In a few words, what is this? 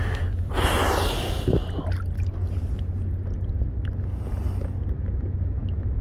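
boat handling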